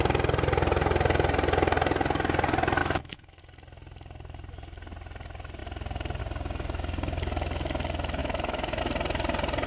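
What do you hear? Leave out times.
Helicopter flying in low to land, its rotor and engine noise steady and loud with a fast low beat.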